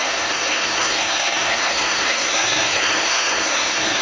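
Aerosol can spraying: one long steady hiss with a thin high whistle over it.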